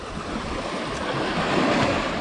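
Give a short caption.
Waves washing on a sandy beach, with wind buffeting the microphone.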